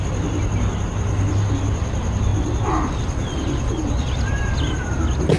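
Outdoor ambience with birds chirping and calling, including one short gliding whistle, over a low steady hum. A single sharp knock comes about five seconds in.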